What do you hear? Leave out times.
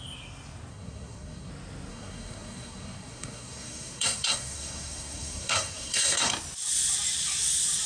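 Restored nakiri-style cleaver chopping into a green tree branch on a wooden block.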